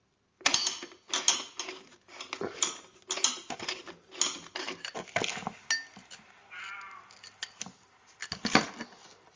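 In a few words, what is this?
vibratory mixer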